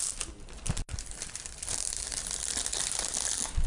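Clear plastic cover film on a diamond-painting canvas crinkling and rustling as hands press and smooth it flat, in irregular bursts with a brief dropout about a second in.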